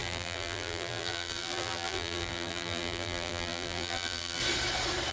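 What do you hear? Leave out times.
Bandsaw running steadily, its blade cutting short lengths off a white plastic tube.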